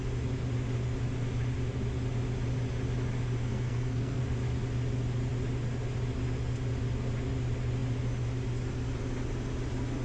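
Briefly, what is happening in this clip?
Case IH 6088 combine running steadily under load while harvesting corn, heard from inside the cab: a constant low drone.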